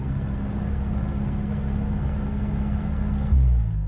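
Mooney M20's piston engine running steadily at run-up power during the pre-flight magneto check. About three and a half seconds in, the engine note drops suddenly with a thump; the check found one of the two magnetos completely dead.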